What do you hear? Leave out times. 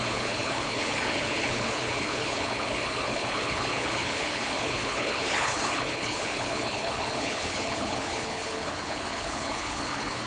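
Carpet extraction machine's vacuum running steadily, with a thin whine over the noise and a few brief louder surges as the wand works the carpet.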